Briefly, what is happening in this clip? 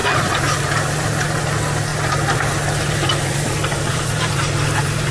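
Tractor engine running steadily while pulling a plough through the soil, heard from inside the cab as a constant drone.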